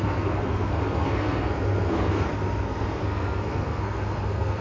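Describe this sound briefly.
Interior running noise of an MTR Metro-Cammell M-Train electric multiple unit: a steady low rumble of wheels on rail, with a thin steady high tone above it.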